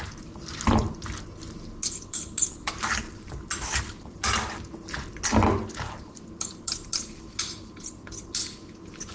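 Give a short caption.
Metal spoon and fork clinking and scraping against a stainless steel mixing bowl as a chunky tuna salad is tossed.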